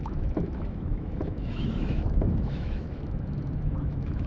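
Steady low rumble of wind and water around a kayak, with a few faint clicks and a short hiss about one and a half seconds in.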